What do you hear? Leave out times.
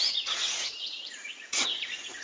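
Small birds chirping and trilling over a steady high hiss, with several sharp clicks. The sound cuts out abruptly a few times, as in an edited nature track.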